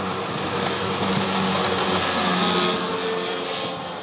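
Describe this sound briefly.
Johnson 40 hp outboard motor running at speed as the skiff approaches and passes close by, over the rushing hiss of its wake and wind.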